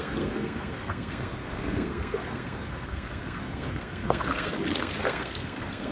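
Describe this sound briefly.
Shallow river water running steadily over a rocky riffle.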